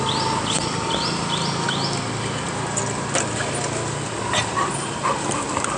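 Small dog whimpering and giving faint yelps, with a single sharp click about half a second in and a quick run of short high chirps.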